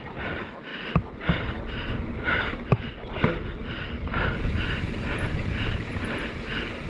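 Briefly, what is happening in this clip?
Mountain bike ridden fast down a rough dirt trail: wind buffeting the camera microphone with a heavy rumble, over tyre noise and the bike clattering and knocking over bumps again and again.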